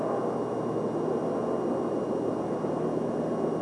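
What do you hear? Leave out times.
Steady rushing room noise of a large hangar-like hall, with a faint hum underneath and no distinct events.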